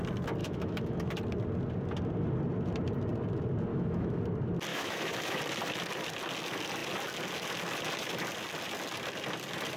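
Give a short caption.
Small hail and rain hitting a car, heard from the cabin as a low rumble with many sharp ticks of hailstones.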